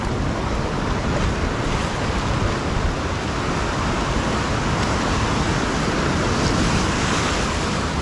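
Ocean surf breaking and washing over a rocky shore ledge: a steady rushing of water and foam that swells louder about two-thirds of the way through, with wind buffeting the microphone. A brief sharp sound comes just before the end.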